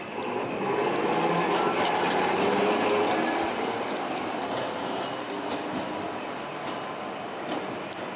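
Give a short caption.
Kumamoto City streetcar running past close by.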